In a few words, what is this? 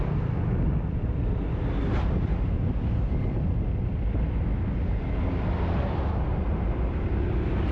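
road traffic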